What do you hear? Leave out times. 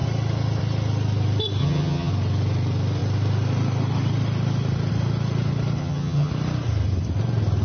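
Motorcycle engine running at road speed, with wind and road noise on the bike-mounted microphone.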